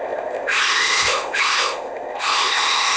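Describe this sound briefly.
Huina 1592 RC toy excavator's electric motors whirring in about four short bursts as the arm and bucket move. Each burst carries a whine that bends up and down in pitch.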